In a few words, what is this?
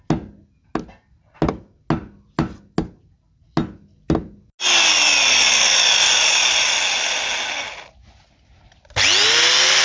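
angle grinder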